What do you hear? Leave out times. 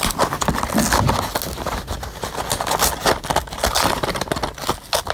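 Plastic blister packs with card backing being torn and pried open by hand: irregular crinkling and tearing of stiff plastic with sharp cracks.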